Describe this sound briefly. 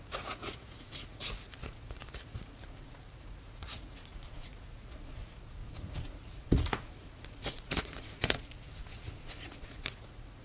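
Trading cards and rigid plastic top loaders being handled: scattered light clicks and rustling of plastic, in a few busier clusters.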